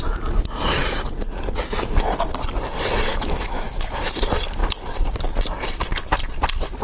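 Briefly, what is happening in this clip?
Close-miked eating sounds: wet chewing of saucy rice from a self-heating hot pot, mixed with a metal spoon scraping and clinking against the tray as it scoops. Continuous, with no pauses.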